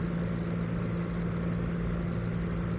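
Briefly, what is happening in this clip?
Cessna 182 Skylane's piston engine and propeller droning steadily in cruise flight, heard inside the cabin.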